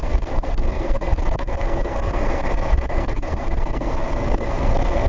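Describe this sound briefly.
Kawasaki KLR 650's single-cylinder engine running as the motorcycle is ridden.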